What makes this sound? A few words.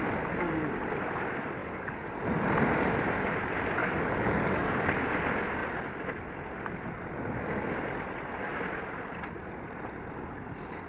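waves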